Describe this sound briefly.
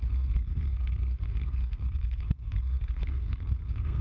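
Wind buffeting a camera microphone on a fast road-bike descent: a loud, steady low rumble, with a fainter hiss above it.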